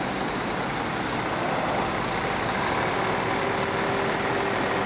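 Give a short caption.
Heavy engine of the crane and tree-removal machinery running steadily at idle.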